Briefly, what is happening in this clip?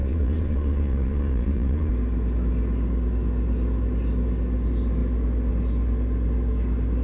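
A steady low hum.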